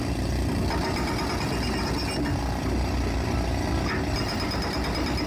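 Hydraulic rock breaker on a Hyundai tracked excavator, its chisel hammering into a boulder with a steady rapid pounding over the running engine.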